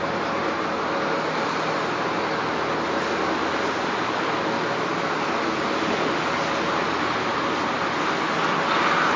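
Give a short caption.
Steady rushing noise of a boat under way: the churning wake.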